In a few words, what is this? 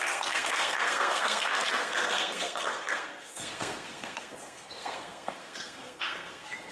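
applause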